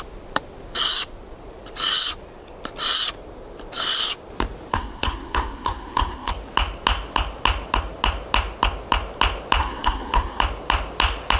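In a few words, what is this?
file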